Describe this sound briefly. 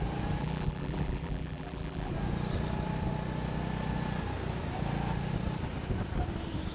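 Go-kart engine heard from the driver's seat, its pitch rising slowly as the kart accelerates through longer stretches and dropping back as it slows for the corners.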